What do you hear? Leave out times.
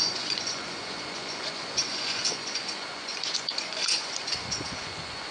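Metal climbing gear, carabiners and quickdraws, clinking and jingling in short irregular bursts as the climber moves up the rock.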